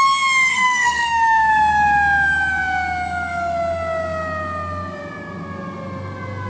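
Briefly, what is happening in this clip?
Fire truck's Federal Q mechanical siren screaming.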